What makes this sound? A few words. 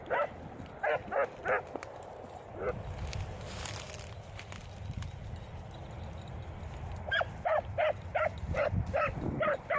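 dog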